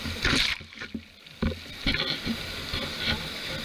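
Sea water rushing and splashing close to the camera as a board skims through choppy waves, with wind rumbling on the microphone. The splashing comes in sudden surges and goes muffled and quieter for about half a second a second in.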